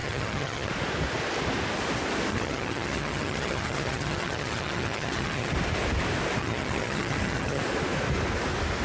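Small Lake Michigan waves breaking and washing up a sand beach in a steady hiss of surf. Wind buffets the microphone in low, uneven rumbles that grow stronger in the second half.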